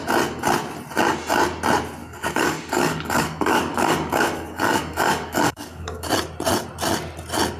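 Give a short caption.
Fresh coconut being grated out of its half shell.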